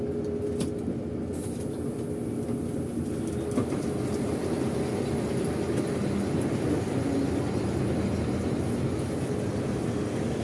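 Interior cabin noise of a King Long XMQ6871CY coach under way: a steady drone and rumble from the engine and road, with a constant low hum.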